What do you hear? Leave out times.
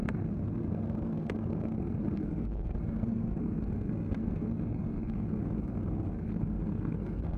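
Steady cabin noise of a jet airliner taxiing, heard from inside by the window: the engines' low hum and rumble at taxi power, holding an even level, with a few faint clicks.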